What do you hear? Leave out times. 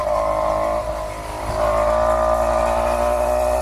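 An 80cc two-stroke bicycle engine running through an aftermarket exhaust pipe while riding.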